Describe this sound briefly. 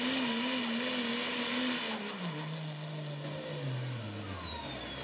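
Dodge Ram diesel pulling truck at full throttle under load dragging a sled, with a high turbo whistle over a steady engine note that wavers slightly.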